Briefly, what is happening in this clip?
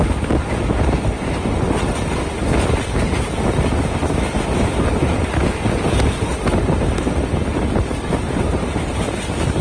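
Passenger train running along the track, heard from aboard a coach: a steady, loud rumble of wheels on rails.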